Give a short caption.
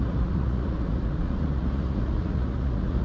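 Dacia Jogger's 1.0-litre three-cylinder turbo petrol engine (TCe 110) and tyres while driving: steady, unchanging engine and road noise, with no revving.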